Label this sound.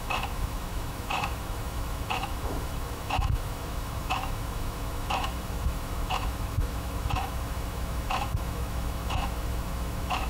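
clock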